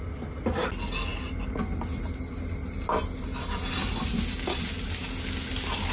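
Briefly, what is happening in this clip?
A kitchen knife slicing onion and sausage on a wooden cutting board.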